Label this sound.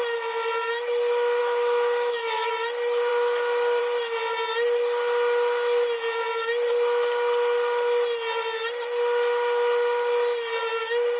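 table saw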